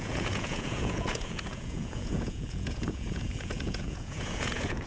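Wind buffeting the microphone of a camera on a mountain bike riding fast down a dirt singletrack, with tyre rumble and scattered clicks and rattles from the bike. The sound cuts out for an instant near the end.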